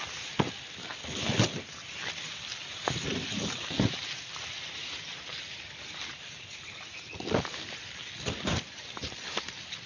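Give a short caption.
Ferns and undergrowth rustling and brushing as someone pushes through on foot, with irregular cracks of twigs and footsteps.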